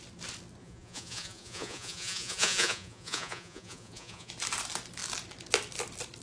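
Clear plastic wrapping crinkling and tearing as it is pulled off a rolled machine mat, in irregular bursts with short pauses and one sharp crackle near the end.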